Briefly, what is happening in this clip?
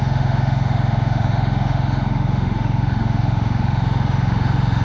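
1967 Cub Cadet 122 garden tractor's single-cylinder Kohler engine running steadily.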